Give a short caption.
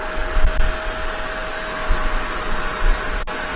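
Vax SpotWash Duo carpet spot cleaner running: a steady motor rush with a constant whine as its hand tool is worked over a carpet floor mat. It gets louder.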